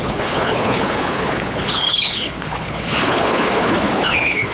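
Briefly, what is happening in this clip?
Ocean waves washing in slow swells, with birds chirping and calling here and there.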